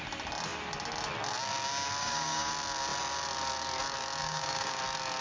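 Small two-stroke gas engine of a 25cc ROVAN Baja RC buggy revving up and down briefly, then held at a high, steady pitch from about one and a half seconds in, driving flat out.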